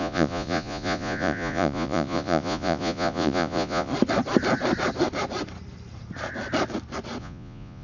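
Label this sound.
hand saw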